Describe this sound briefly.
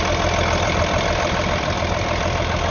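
John Deere 4440 tractor's turbocharged six-cylinder diesel engine idling steadily.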